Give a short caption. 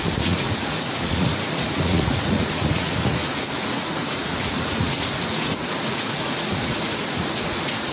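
Heavy rain pouring down onto pavement and a shelter roof, a steady dense hiss.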